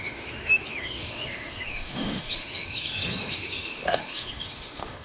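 Several birds chirping and warbling in quick, overlapping short calls, with a few dull soft thuds in between.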